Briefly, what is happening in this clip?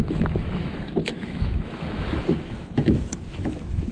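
Wind buffeting the microphone over water lapping at kayak hulls, with a few light clicks and knocks from the boats and fishing gear.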